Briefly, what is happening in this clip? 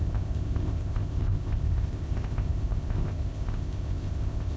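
Steady low rumble of a vehicle driving slowly, heard from inside the cabin, with a few light knocks now and then.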